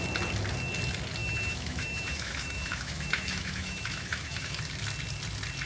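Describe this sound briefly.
Jets of water from a jet boat's bilge pump outlets splashing steadily onto pavement, a continuous hiss of falling water.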